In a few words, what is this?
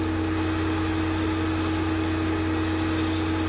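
drilling rig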